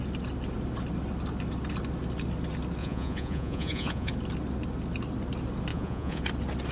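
Chewing with small scattered clicks of mussel shells and long fingernails as mussel meat is picked out and eaten, over a steady low hum. A short sniff near the end from a nose running with the spice.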